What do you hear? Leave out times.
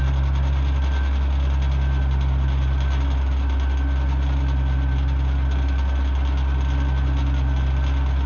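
Oliver 77 tractor's six-cylinder engine running steadily under a flat belt, driving a sawmill's circular saw that spins free without cutting.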